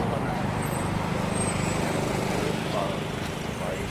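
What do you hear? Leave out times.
Steady street traffic noise, a continuous low rumble of passing vehicles.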